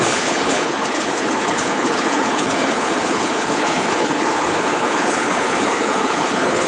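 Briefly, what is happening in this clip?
Steady, loud machinery noise in a forging shop, an even rushing rumble with faint steady tones and no hammer blows.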